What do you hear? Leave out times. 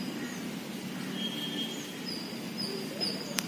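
Outdoor ambience.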